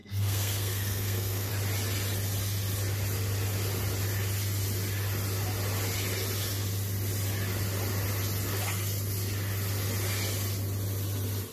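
Dyson Airblade hands-in hand dryer blasting air: it starts suddenly just after the start, gives a loud, steady rush of air over a low hum for about eleven seconds while hands are held in the slot, and cuts off sharply near the end as they are withdrawn.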